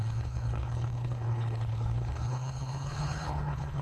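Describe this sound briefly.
125cc two-stroke racing kart engine heard onboard, revving up as the kart accelerates and dropping back as it slows for corners.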